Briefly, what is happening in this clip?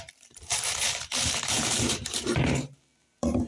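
A head of cabbage being broken apart and cut with a cleaver: its crisp leaves tear and crunch in several bursts.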